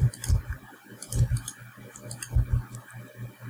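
A few faint computer mouse clicks, about a second apart, over near silence.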